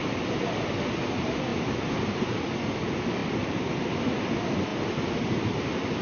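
Muddy floodwater of a river in spate rushing and churning past in a steady, unbroken wash of noise.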